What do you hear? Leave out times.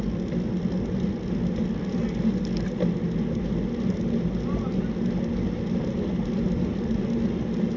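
Steady wind rumble buffeting the microphone of a camera on a moving road bike, mixed with road noise. One sharp click late on.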